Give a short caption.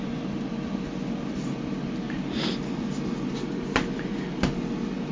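Air fryer running with a steady fan hum as it cooks.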